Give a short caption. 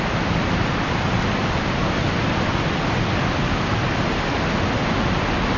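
Flood water flowing over a road, a steady rushing noise.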